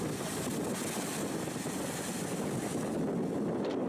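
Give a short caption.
Amphibious tour bus driving into the water and pushing through it, a steady rush of water splashing at its bow, with wind buffeting the microphone.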